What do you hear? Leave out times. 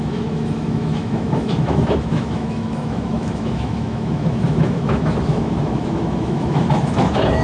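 Kawasaki C151 MRT train running along the track, heard from inside the carriage: a steady rumble of wheels and running gear with a few short clicks.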